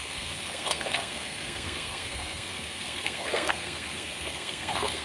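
Shallow stream water trickling steadily, with three brief small splashes about a half, three, and four and a half seconds in.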